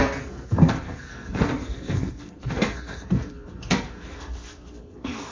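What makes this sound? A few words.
footsteps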